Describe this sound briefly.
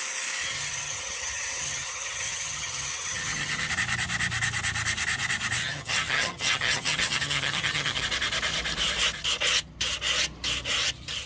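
Woodworking on a padauk axe handle.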